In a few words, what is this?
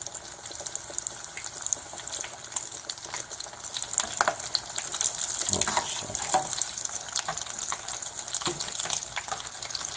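deep frying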